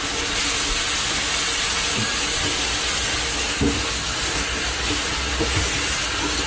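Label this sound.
water tap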